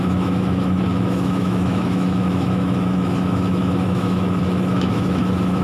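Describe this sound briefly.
Steady low mechanical hum with a constant drone, unchanging in level.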